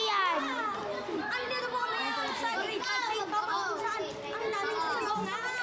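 Several children's voices chattering over one another, with no single clear speaker.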